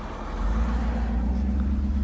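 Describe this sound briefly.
Mercedes-Benz R129 SL's engine pulling the car along.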